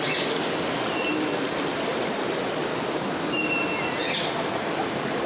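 A few short bird chirps and thin high whistles over a steady rush of flowing water.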